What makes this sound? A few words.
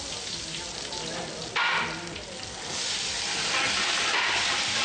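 frying oil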